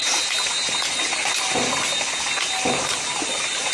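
Close mukbang eating sounds: faint wet smacks and clicks of a mouth chewing spicy beef curry eaten by hand, scattered irregularly, with two slightly longer sounds about two and three seconds in.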